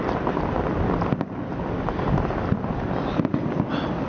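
Fireworks going off in a dense, continuous run of pops and crackles, with a few sharper cracks, the clearest about one and a half seconds in and again near the end.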